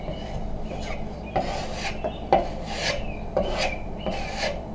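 Putty knife scraping over fresh spackle on drywall in a quick series of short strokes, pressing the filler into a small hole and smoothing it flush from different angles.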